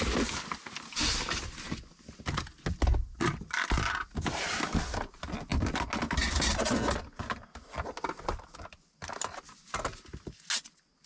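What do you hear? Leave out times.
Camping gear being handled and rearranged: rustling of fabric bags and packaging, light metal clinks, and scrapes and knocks of plastic boxes being moved.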